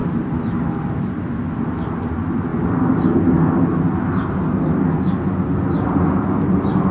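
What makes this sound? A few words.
outdoor ambience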